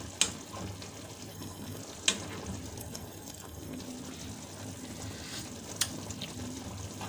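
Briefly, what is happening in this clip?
Food sizzling steadily in a pan of milkfish, eggplant and green chilies cooking for paksiw, with a metal spoon clicking against the pan now and then.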